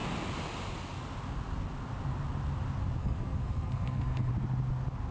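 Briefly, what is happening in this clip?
Ocean surf breaking on a sandy beach, with wind buffeting the microphone as a heavy, uneven rumble.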